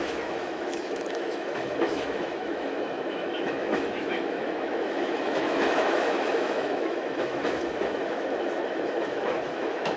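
Steady running noise of a diesel-hauled heritage train heard inside a passenger carriage, with scattered clicks of the wheels over the track.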